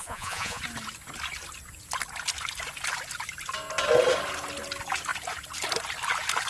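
Water splashing and trickling in a metal basin as hands wash ears of husked corn, dunking and rubbing the cobs. A brief, louder pitched sound comes about four seconds in.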